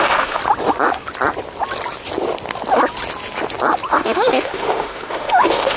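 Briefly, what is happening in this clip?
Ducks quacking: many short, irregular calls overlapping one another, some louder than the rest.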